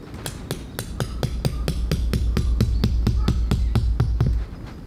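A tent peg being hammered into the ground: a fast, even run of ringing strikes, about six a second, that stops about four seconds in.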